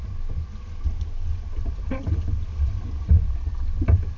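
Wind buffeting the microphone in a low, uneven rumble, with water slapping against the hull of a small fishing boat at sea and a few dull knocks in the second half.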